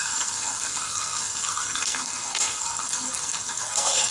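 Spices sizzling steadily in hot oil in an aluminium kadai: a tempering of mustard seeds, chana dal, cumin and asafoetida. A couple of sharp clicks partway through, then a metal spoon clinks and scrapes against the pan as it is stirred near the end.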